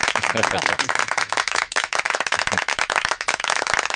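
A small group of people applauding: many hand claps overlapping in a dense, irregular patter.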